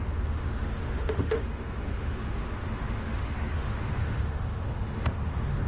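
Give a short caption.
Refrigerator compressor running with a steady low hum, a few light clicks over it.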